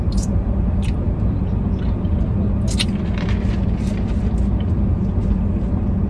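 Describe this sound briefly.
Steady low hum of a car running while parked, heard from inside the cabin.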